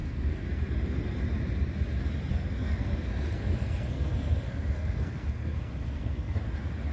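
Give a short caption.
Covered hopper cars of a CN freight train rolling past, their steel wheels making a steady rumble and clicking over the rail joints.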